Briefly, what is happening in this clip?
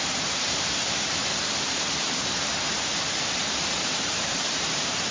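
Waterfall rushing: a steady, dense roar of falling water.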